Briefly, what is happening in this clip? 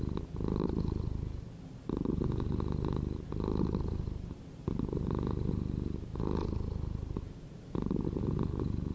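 Domestic cat purring steadily.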